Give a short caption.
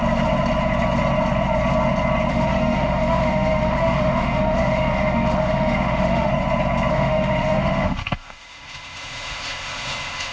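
Tractor engine running steadily while pulling a New Holland small square baler.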